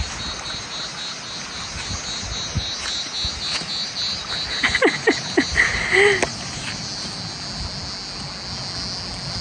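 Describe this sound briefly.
Crickets chirping steadily in a high, pulsing trill.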